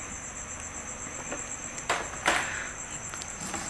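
A cricket chirping steadily in a fast, even pulse. About two seconds in come two brief rustling knocks from a plastic portable DVD player being handled.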